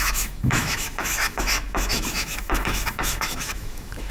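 Chalk writing on a chalkboard: a quick run of short scratches and taps, one per stroke of the letters, stopping near the end.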